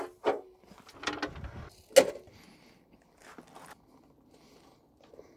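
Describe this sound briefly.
A handful of clunks and rattles of hard objects being handled.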